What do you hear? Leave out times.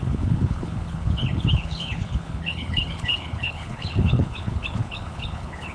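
Small birds chirping in quick runs of short high chirps, over a low rumble with a few dull thumps.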